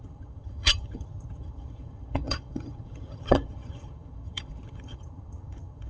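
Sharp clicks and knocks as the narrowboat's grey cover is handled and its fastenings worked: a loud one about a second in, a quick cluster around two and a half seconds, another loud one at about three and a half seconds and a last one near five seconds, over a steady low background.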